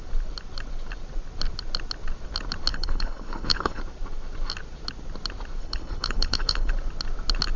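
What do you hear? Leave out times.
Ride noise from a scooter travelling along a rough concrete lane.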